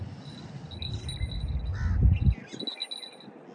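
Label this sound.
bird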